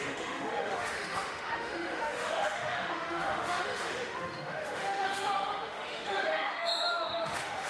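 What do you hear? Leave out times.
A basketball bouncing on the hardwood floor of a gymnasium during play, with players' and spectators' voices echoing through the hall.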